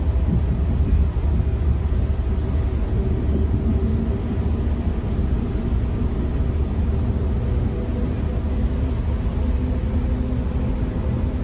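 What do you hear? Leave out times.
Stadler FLIRT diesel multiple unit commuter train running along the track with a steady low rumble of wheels and drivetrain.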